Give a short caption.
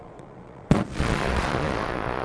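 Aerial fireworks: a single loud shell burst.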